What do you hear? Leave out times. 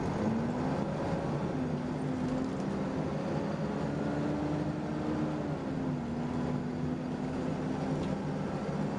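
Volvo B10BLE bus's six-cylinder diesel engine and ZF automatic gearbox running under way, heard from inside the saloon.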